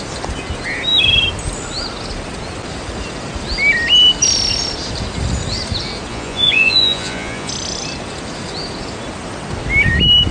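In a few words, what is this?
bird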